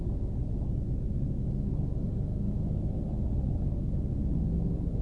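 Steady low rumble of tyre and engine noise inside the cabin of a 10th-generation Honda Civic while it is driving, with a faint engine hum.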